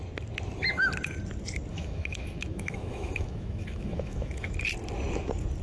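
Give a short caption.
Close-up handling noise of hands unhooking a small largemouth bass: scattered sharp clicks, ticks and rubbing as the fish's lip and the hook are worked.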